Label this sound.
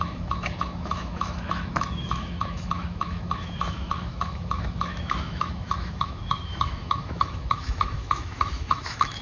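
metronome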